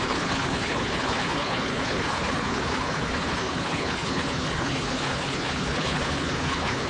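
A steady, even rush of background noise with a low hum beneath, fading in at the very start.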